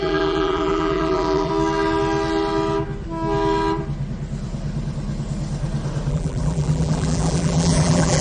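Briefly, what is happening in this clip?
WDM-3A diesel-electric locomotive (ALCO 16-cylinder engine) approaching with a passenger train.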